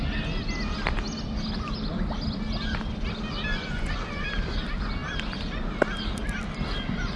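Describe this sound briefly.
Many seabirds calling over the harbour, a dense chorus of short squawks and cries, over a steady low hum, with a few sharp knocks.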